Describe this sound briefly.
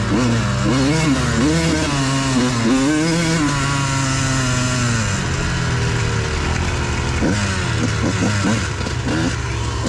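Dirt bike engine heard close from on board, revving up and dropping back again and again as the bike is ridden.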